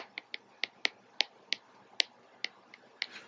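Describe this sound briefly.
Stylus tapping and clicking on a tablet as words are handwritten.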